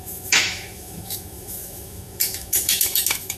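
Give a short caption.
A small spoon scraping and tapping inside a ceramic ramekin as dry spice is scraped out into a glass bowl.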